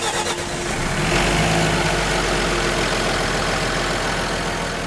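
A sharp click as a start button is pressed, then a snow groomer's heavy diesel engine starts up, swells over the first second or so and runs steadily.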